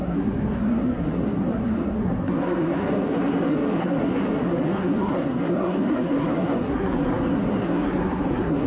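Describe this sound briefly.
Car cabin noise while driving: a steady engine drone and tyre-on-road hiss.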